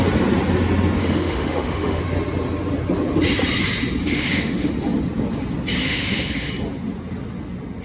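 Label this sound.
train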